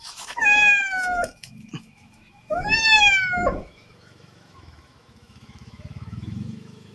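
Calico cat caught on a rat glue trap meowing loudly twice, each a drawn-out distress cry that falls in pitch. A low rumble swells and fades in the second half.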